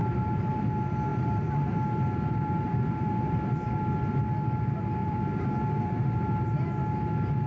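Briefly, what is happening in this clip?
Boeing 787 Dreamliner cabin noise in the climb after take-off: the steady, even noise of the engines and rushing air, with a steady high whine held on two pitches over it.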